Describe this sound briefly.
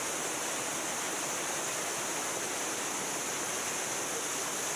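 Steady rush of a mountain river's cascades and small waterfalls tumbling over rocks, slowly growing a little fainter.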